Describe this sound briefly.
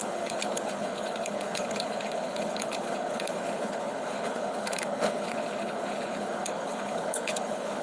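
Light, irregular glassy clicks and ticks as a glass stirring rod knocks against a glass beaker sitting in ice, while the cooling alum solution is stirred to crystallise. A steady background hum runs underneath.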